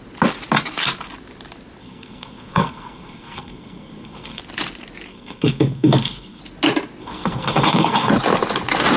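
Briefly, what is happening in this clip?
Cardboard box and packaging handled by hand: irregular rustling, scraping and crinkling of cardboard flaps, paper and plastic wrap, with scattered sharp clicks and taps.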